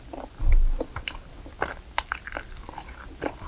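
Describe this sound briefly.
Close-miked biting and chewing of madeleines, with crisp crunches and wet mouth clicks scattered throughout.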